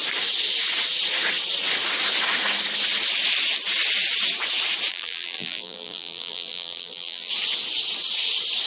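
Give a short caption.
Airbrush spraying paint.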